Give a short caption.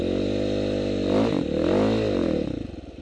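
Off-road dirt bike engine idling steadily, with the throttle blipped in short revs.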